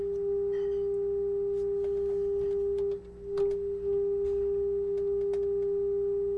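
Steady single-pitch alignment test tone from the RCA 66X1 radio's loudspeaker, the modulation of a 9.5 MHz test signal being received during RF alignment. The tone fades out briefly about halfway through and comes back as the tuning is adjusted.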